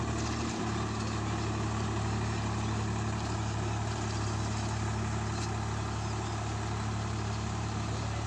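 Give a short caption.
Diesel farm tractor engine running steadily as it pulls a three-row ridging implement through the soil.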